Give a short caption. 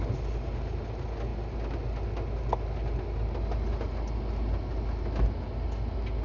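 Steady low rumble of a car heard from inside the cabin, with three faint knocks spread through it.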